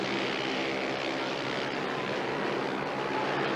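Speedway motorcycles' 500 cc single-cylinder engines racing flat out round the track, a steady engine note with no break.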